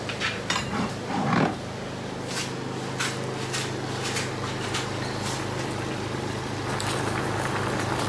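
Bottles and jars clicking and knocking as they are handled on a pantry shelf, with a short squeak about a second in, over a steady low hum. Near the end, liquid bubbling in a pan of simmering fish.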